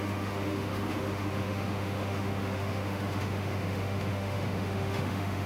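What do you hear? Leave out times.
John Deere tractor's diesel engine running steadily under load, heard from inside the cab as a constant low drone.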